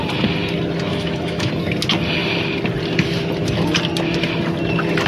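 A steady low engine hum, with a few sharp clicks and knocks scattered through it.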